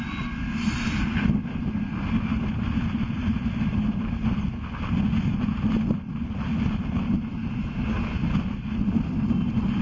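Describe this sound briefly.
Siemens-Duewag Sheffield Supertram passing close by at low speed: a steady low rumble of its motors and steel wheels on the street rails.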